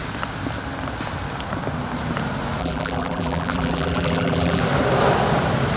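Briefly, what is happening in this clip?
Light rain pattering steadily with scattered small drip ticks, and a car passing about 50 yards away.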